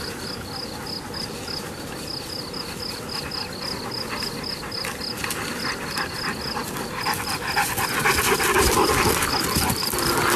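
A steady series of short, high insect chirps, about four a second. From about seven and a half seconds in, louder rustling and brushing through tall grass comes close, with a dog panting.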